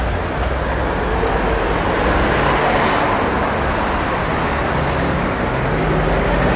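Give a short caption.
Road traffic: cars running along the street, a steady low rumble.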